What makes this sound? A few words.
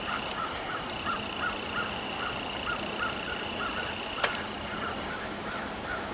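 bird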